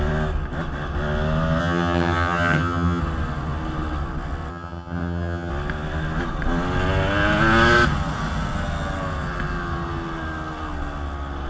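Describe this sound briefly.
Dirt bike engine running as it rides a rough dirt track.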